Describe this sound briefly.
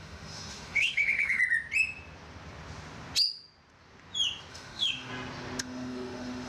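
Young white-rumped shama (murai batu) singing loudly in full voice.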